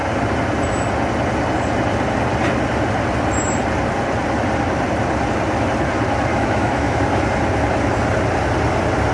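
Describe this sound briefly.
Diesel locomotive engine running steadily.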